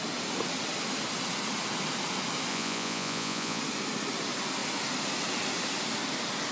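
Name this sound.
waterfall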